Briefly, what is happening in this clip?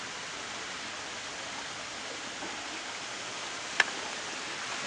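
Steady outdoor hiss.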